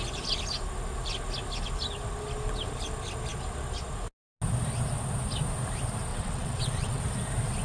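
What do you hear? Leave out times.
A flock of Eurasian tree sparrows chirping in short, scattered clusters over a steady, high-pitched insect drone.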